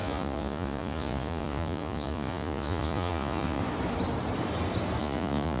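Steady outdoor background noise, with faint short high chirps now and then.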